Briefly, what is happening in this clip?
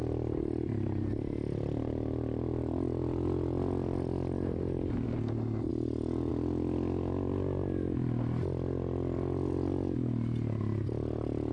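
YCF 125 pit bike's single-cylinder four-stroke engine running continuously, its pitch rising and falling with the throttle while riding a rough dirt trail.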